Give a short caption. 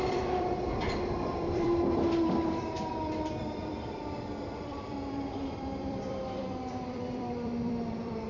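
London Underground 1972 Stock train running on the rails, its whine falling steadily in pitch as it slows, with wheels clicking over rail joints.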